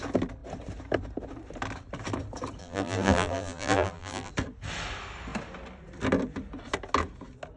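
Irregular clicks, knocks and rattles of hands handling metal and plastic parts around a hybrid car battery pack, with a short hiss about five seconds in.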